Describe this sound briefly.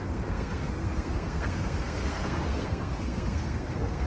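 Sea surf breaking and washing around in the shallows, a steady rushing of foaming water, with wind rumbling on the microphone.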